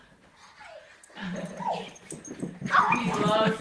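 A dog whimpering, mixed with people's voices that grow louder about three seconds in.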